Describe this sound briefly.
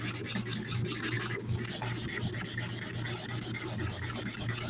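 Felt tip of a Stampin' Blends alcohol marker rubbing back and forth on cardstock, worked over a coloured area to blend out streak lines.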